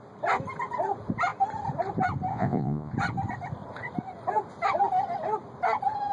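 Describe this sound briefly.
Repeated short, pitched animal calls coming irregularly, some wavering in pitch.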